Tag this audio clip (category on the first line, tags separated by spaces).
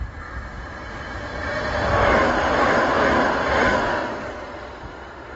Soundscapes > Urban
Field-recording Railway Tram